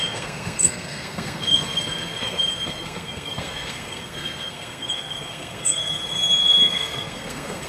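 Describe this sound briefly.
Train wheels squealing against the rails as a line of passenger coaches rolls past: a high, steady squeal that keeps breaking off and returning.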